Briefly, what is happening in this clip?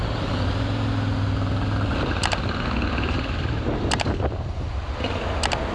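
Car driving slowly in town traffic: a steady mix of road and engine noise.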